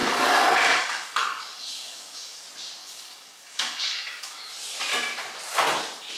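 Kitchen handling clatter: a loud rattle about half a second in, then a sharp knock and several shorter knocks as things are moved and set down, with a drawer or cupboard shutting.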